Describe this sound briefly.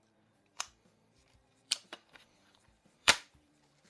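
Daisy 753S single-stroke pneumatic .177 target rifle being worked by hand: a few sharp clicks from the action.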